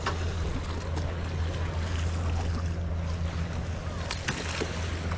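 Surf washing on the shore with wind noise over a steady low drone, and a couple of small knocks about four and a half seconds in.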